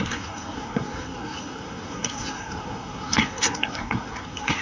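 Scattered small clicks and taps of eating by hand close to the microphone: fingers picking food from a plastic container, with faint mouth sounds. The sharpest click comes just before the end.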